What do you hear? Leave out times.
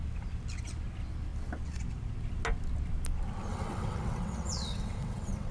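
A few sharp, light clicks and taps of a fork against paper plates during eating.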